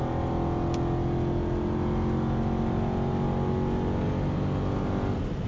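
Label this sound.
car exhaust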